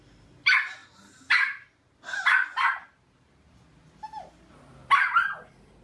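Small long-haired dog barking angrily, about six sharp, high-pitched yaps in short clusters with pauses between them.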